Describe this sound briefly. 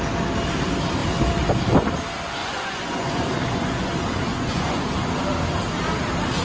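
Steady, low rumbling background noise of a busy food centre.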